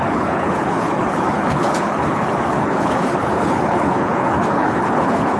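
Steady cabin noise of an Airbus A380 airliner in cruise, an even rushing hum from the engines and airflow, with a couple of faint ticks about one and a half seconds in.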